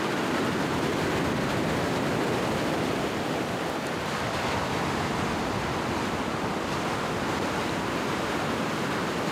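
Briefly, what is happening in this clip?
Sea surf breaking and washing over a stony beach.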